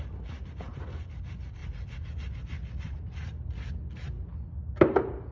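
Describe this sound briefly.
Wooden stick scraping back and forth over a horse's shod hoof, spreading and smoothing soft hoof cushion pad material across the sole.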